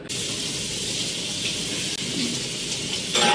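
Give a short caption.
Water running from a kitchen tap.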